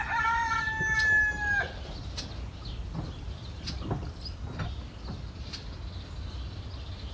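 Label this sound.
rooster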